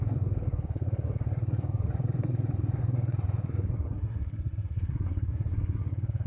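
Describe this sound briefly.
Small motorcycle engine running steadily as it is ridden.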